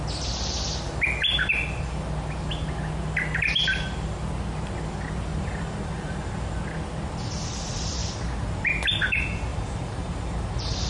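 Small songbirds giving three short clusters of sharp chirps, a few notes each, spaced several seconds apart, with soft hissing bursts about a second long between them.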